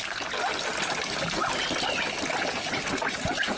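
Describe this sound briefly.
Muscovy ducks pecking and dabbling at grain feed in a wooden trough: a busy, wet-sounding clicking.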